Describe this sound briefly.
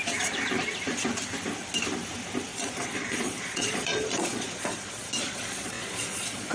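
Chana dal dough pieces deep-frying in hot oil in a stainless steel kadai, a steady sizzle, while a metal slotted spoon stirs them and clinks against the pan now and then.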